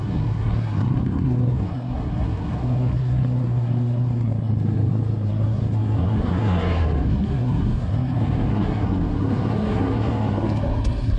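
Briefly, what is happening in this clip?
Side-by-side UTV engine running under way on a rough dirt trail, heard from on board. The engine drones steadily and revs up and down with the throttle several times.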